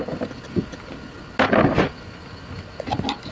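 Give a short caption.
Metal parts of a lever-type shock absorber being handled and pried with a screwdriver over a plastic drain pan as its cover comes off: irregular clinks, taps and scrapes.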